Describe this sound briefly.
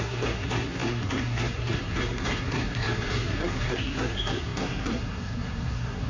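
Quadruped robot dog walking on a hard tile floor.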